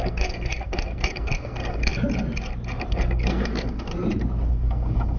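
Rapid, even clicking, several a second, as a steel C-clamp's screw is wound down by hand to clamp a stop block to a miter saw; the clicking dies away about three seconds in. A steady low hum runs underneath.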